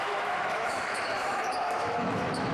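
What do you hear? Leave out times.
Basketball game sound in a gym: a ball dribbling on a hardwood court, under continuous indistinct voices echoing in the large hall.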